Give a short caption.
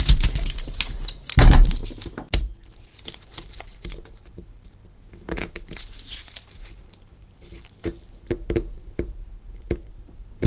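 Irregular metallic clicks, clinks and clunks from the mechanism of a Facit C1-13 mechanical calculator worked by hand, its jammed, stiff parts being forced to move. A few knocks stand out.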